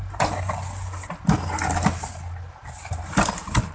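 A large cardboard appliance box and its packaging being handled: rustling broken by about five sharp knocks and bumps.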